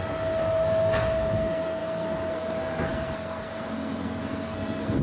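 Steady machine hum with one constant tone, with a few light clicks of hand tools being handled and a sharper knock near the end.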